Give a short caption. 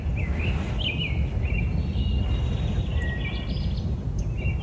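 Small songbirds singing: repeated short, high chirps and trills over a steady low rumble.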